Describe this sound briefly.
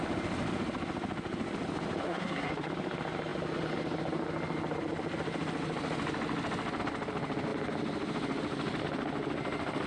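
Kamov Ka-32 coaxial-rotor helicopter running steadily: a rapid rotor chop with a faint steady whine over it.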